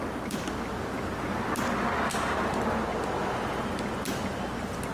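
Short, sharp clicks and taps, four in all, from small parts being handled inside an opened iPhone 11 Pro Max, over a steady room hiss.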